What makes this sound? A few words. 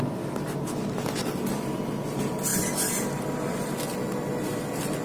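servo motor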